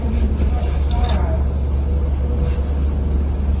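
Steady low hum of a car idling, heard from inside the cabin, with faint soft voices about a second in.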